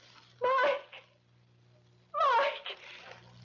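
Two short wailing cries, about a second and a half apart, each falling in pitch, over a low steady drone that grows louder near the end.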